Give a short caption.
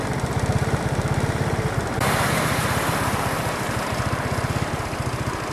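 Road traffic.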